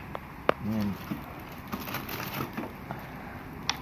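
Things being rummaged and lifted out of cardboard boxes: a single sharp click just under a second in, scattered light knocks and rustling through the middle, and another click near the end.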